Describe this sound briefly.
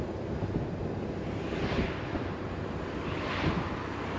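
Wind buffeting the microphone of a motorcycle riding at speed, a heavy rushing noise that swells in repeated gusts, with the BMW R 1150 RS's boxer twin engine running faintly underneath.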